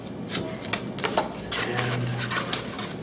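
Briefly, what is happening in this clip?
Puzzle lamp pieces rubbing, scraping and clicking against each other as they are bent and hooked together.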